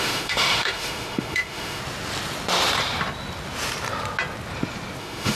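A few sharp knocks and clanks from a wheeled metal game cart as a whitetail deer carcass is heaved onto it, with a brief rustle of dry leaves near the middle.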